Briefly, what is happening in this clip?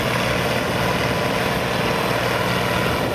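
Tractor engines running steadily under load with a tractor-drawn forage harvester picking up grass for silage.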